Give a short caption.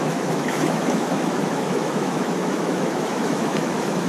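Whitewater river rushing steadily around a packraft: the even hiss of a small rapid.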